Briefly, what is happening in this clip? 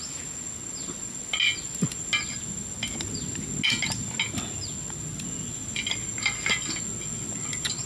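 Light clicks, taps and clatter of bamboo slats and small sticks being handled while a trap is set on dry dirt.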